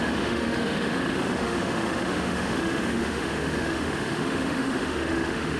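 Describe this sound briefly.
TransPennine Express Class 185 diesel multiple unit pulling away under power, its diesel engines running loudly and steadily.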